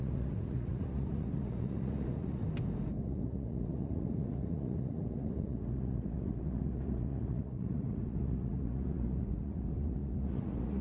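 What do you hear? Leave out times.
Steady low drone of an airliner cabin in flight.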